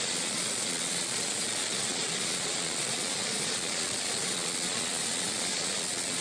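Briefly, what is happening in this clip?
Compressed-air paraffin blow lamps burning with a steady, noisy rush as they heat the cylinder heads of a 1925 Gardner 4T5 oil engine, warming it up for starting.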